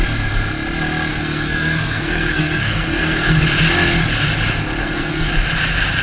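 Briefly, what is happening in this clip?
Dirt bike engine running under a rider on a dirt trail.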